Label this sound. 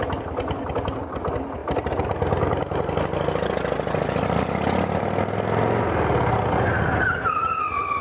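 motorcycle engine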